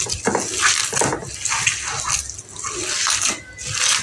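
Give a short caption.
Hands kneading and rubbing ground almond paste with butter in a glass bowl: faint, irregular squishing and gritty rubbing.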